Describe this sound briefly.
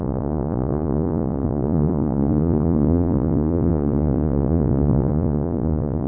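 SpaceX Starhopper's Raptor rocket engine firing.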